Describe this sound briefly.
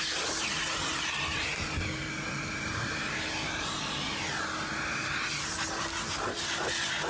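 Vacuum cleaner running steadily with a hum while its hose nozzle is worked over car floor carpet, with scattered knocks as the nozzle moves about.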